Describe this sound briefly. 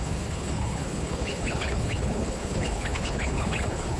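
Bulbuls giving short, rising chirps.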